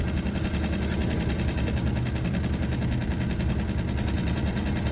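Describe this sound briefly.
Small outboard motor running steadily under way, a dense, rapid mechanical pulsing at an even level.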